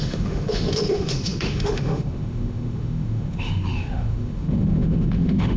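A kitten meowing once, about three and a half seconds in: a short call that falls in pitch. Scattered clicks and rustling come before and after it.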